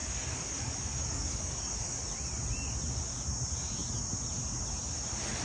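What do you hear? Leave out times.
Steady, high-pitched drone of insects calling without a break.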